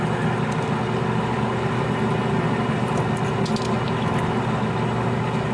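Metal lathe running steadily as a lubricated parting tool cuts through the spinning bar stock, a steady motor hum with a cutting hiss and a few faint ticks about four seconds in.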